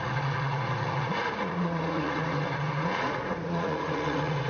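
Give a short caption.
Ferrari F12berlinetta's 6.3-litre V12 idling steadily through its quad exhausts.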